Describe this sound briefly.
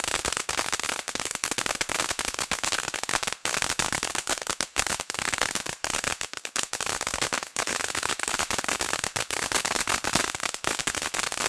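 Star of Joy firework fountain spraying sparks with a steady hiss.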